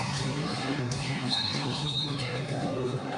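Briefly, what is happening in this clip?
Basketball game sounds: the ball bouncing on the hard court among players' and spectators' shouts and chatter, over a steady low hum.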